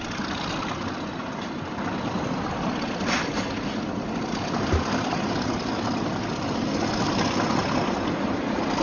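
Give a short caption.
Class 37 diesel locomotive, its English Electric V12 engine running as it hauls a short train of coaches past.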